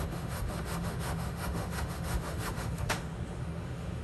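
Small hacksaw cutting through a wooden dowel in quick, even strokes, about six or seven a second. About three seconds in the strokes stop with a single sharp click.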